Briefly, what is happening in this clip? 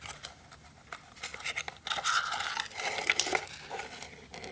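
A small cardboard box being opened and its contents handled: irregular rustling and crinkling of cardboard and packaging, with scattered sharp clicks and taps.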